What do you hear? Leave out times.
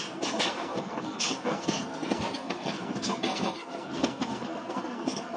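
Heavy forging machinery running steadily, with frequent irregular metallic clanks and knocks, as a horizontal punch drives through a red-hot iron block.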